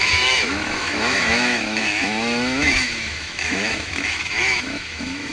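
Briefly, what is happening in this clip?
Motocross dirt bike engine revving up and falling back over and over as the rider works through the gears on the track.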